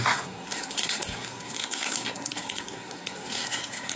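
Clear plastic packaging crinkling and crackling in the hands as an action figure is worked out of its bag, louder right at the start, with a soft low bump about a second in.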